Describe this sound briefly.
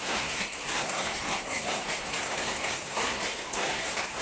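Power looms running with a loud, rapid, continuous clatter.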